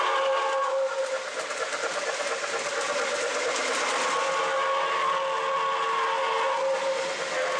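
O gauge model steam locomotive's onboard sound system blowing its steam whistle in long blasts over the steady running noise of the train. One blast is already sounding and ends about half a second in, a second runs from about four to six and a half seconds in, and a third starts near the end.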